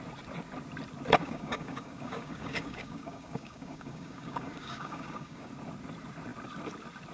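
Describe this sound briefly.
Paddle strokes and water lapping and splashing against an inflatable tandem kayak on calm sea, with occasional sharp splashes and knocks.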